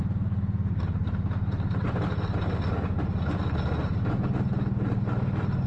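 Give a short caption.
Kawasaki Brute Force 750i ATV's V-twin engine running under load as the front plow blade pushes snow, its note rising and falling repeatedly with the throttle.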